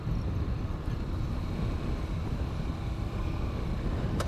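A 150cc motorbike running under way over rough ground, with a heavy, steady low rumble and a faint steady whine above it. There is one sharp click near the end.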